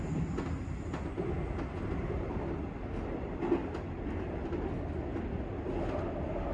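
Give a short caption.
JNR 201 series electric train running at speed: steady rumbling running noise with wheels clicking over rail joints and a faint high steady whine at times.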